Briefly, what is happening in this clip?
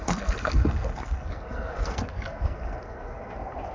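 Kayak paddling: water splashing and dripping off the paddle and slapping against the hull, with a few small knocks, over a low wind rumble on the microphone.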